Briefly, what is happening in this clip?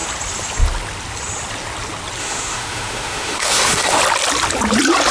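Steady rush of river water with a few faint bird chirps and a single low thump.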